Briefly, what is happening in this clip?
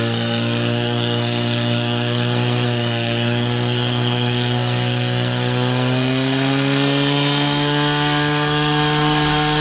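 Portable fire pump's engine idling.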